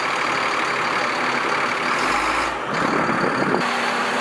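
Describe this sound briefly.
HIMARS truck's diesel engine running as the truck moves on a transport aircraft's cargo ramp, amid a loud steady rush of noise with a high whine.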